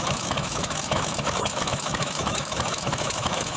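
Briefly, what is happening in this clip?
Vintage Japanese stationary kerosene engines (sekiyu hatsudōki), heavy-flywheel single-cylinder farm engines, running steadily with a fast, even clatter of firing strokes.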